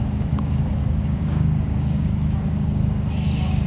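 Steady low mechanical hum, with a few short, faint high chirps over it.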